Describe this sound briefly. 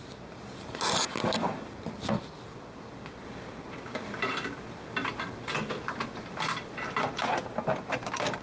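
Irregular clicks, knocks and rubbing of a power cord and its plastic plug being handled against hard plastic cases.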